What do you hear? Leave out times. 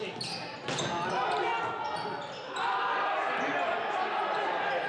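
Volleyball being played in a large, echoing gym: sharp smacks of the ball being hit by hands and striking the floor, several times through the rally, under continual shouting from players and spectators.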